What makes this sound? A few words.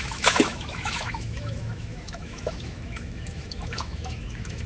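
water splashing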